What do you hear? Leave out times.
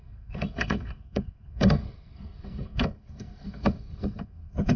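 Irregular small clicks and taps of screwdriver tips against a screw and the door's plastic and metal trim, as a small screw is worked out of the interior door panel; two of the taps are sharper than the rest.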